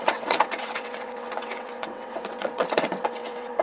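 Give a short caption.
Rapid, irregular clicks and clanks of hand tools on metal under the truck, over a steady machine hum.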